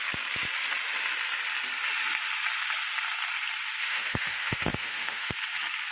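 Squid stir-frying in hot oil and garlic in a metal wok, sizzling loudly and steadily, with a few light taps of wooden chopsticks against the pan as the pieces are stirred.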